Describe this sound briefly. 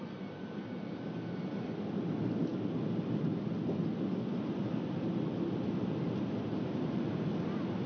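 Automatic car wash blower dryers heard from inside the car.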